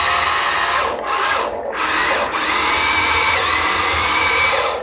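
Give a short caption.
Huina 1592 RC excavator's small electric gear motors whirring in a high whine as the upper body swings round and the arm moves.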